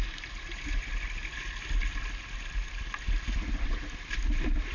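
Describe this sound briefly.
Shallow creek trickling over rocks, a steady hiss of running water. Irregular low thumps hit the microphone throughout, from the walking camera.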